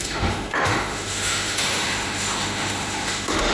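Felt-tip markers being handled at a table: a few sharp plastic clicks and knocks, about half a second in and loudest near the end, as markers are taken out of a pencil case and put down.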